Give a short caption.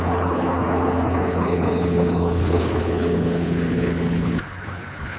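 A motor engine running steadily.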